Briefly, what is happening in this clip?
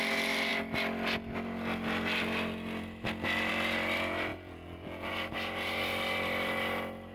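Small two-stroke engine of a backpack power sprayer running steadily at a fixed speed.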